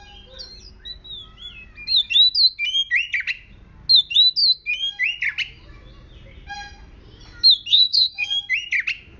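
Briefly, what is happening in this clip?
Oriental magpie-robin singing: a few soft notes.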